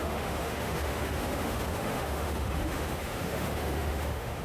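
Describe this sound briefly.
Small sea waves breaking and washing in the shallows.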